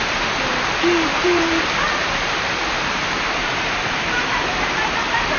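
Steady rush of water from a waterfall and its rocky stream, an even, unbroken hiss. Faint voices of people come through it about half a second in and now and then after.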